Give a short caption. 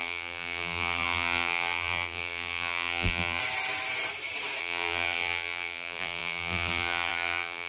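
Angle grinder mounted as a homemade sliding cut-off saw, its abrasive cut-off disc running with a steady high whine and grinding through metal, the grinding noise swelling and wavering as the disc is fed into the cut. A few sharp clicks stand out along the way.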